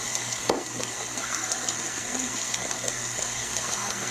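KitchenAid tilt-head stand mixer running steadily, its flat beater churning thick chocolate cake batter in a glass bowl, with one light knock under a second in.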